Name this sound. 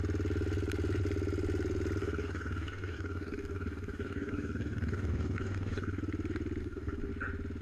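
ATV engine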